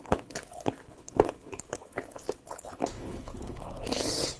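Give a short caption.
Close-miked eating sounds: a person biting into and chewing blue space jelly balls, with many sharp crunchy bite clicks and wet chewing.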